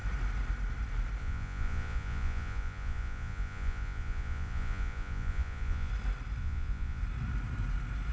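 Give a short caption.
Honda XR250 Tornado single-cylinder motorcycle cruising at highway speed, its engine running steadily under a heavy rush of wind on the microphone.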